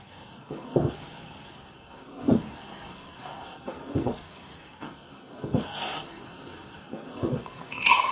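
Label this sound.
air pump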